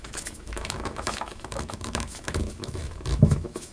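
Square of origami paper being folded and creased by fingers: faint, quick crinkles and rustles of paper, with a soft bump on the tabletop about three and a half seconds in.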